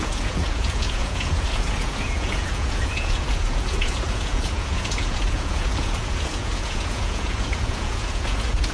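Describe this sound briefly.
Steady rain falling, with many individual drops ticking close by. A few faint bird chirps come through now and then.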